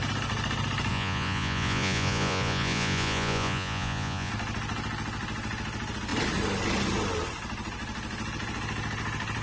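KTM Duke 390's single-cylinder engine idling through its stock exhaust. It is revved twice, about one and a half seconds in and again just past halfway, each time rising and dropping back to idle.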